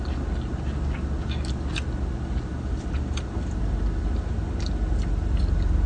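People chewing and biting into food, a burger and an ice cream sandwich, with scattered short clicks of the mouth. A steady low rumble runs underneath.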